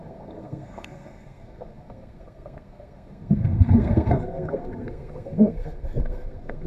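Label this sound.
scuba bubbles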